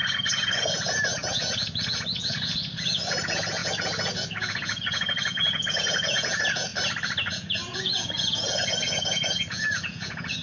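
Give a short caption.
Sunbird calling.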